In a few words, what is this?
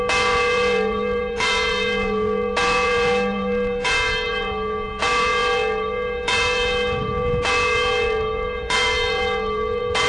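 church bell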